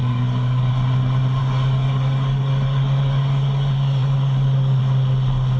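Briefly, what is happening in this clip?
Suzuki Bandit 650's inline-four engine running steadily while riding, its pitch rising and falling gently.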